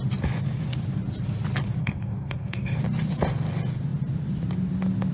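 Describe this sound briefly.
Cross-stitch needle poking through 14-count aida fabric and floss being drawn through, heard as small irregular ticks over a steady low hum.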